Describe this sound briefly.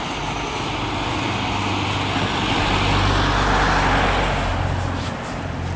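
A car driving past on the street.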